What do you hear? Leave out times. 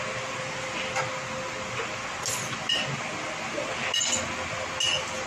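Metal spoon and fork clinking and scraping against a ceramic dinner plate while eating.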